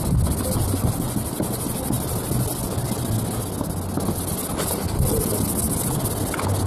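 A Rain-X restoration kit's polishing pad rubbed by hand over a wet plastic headlight lens, a steady high hiss with scattered small clicks.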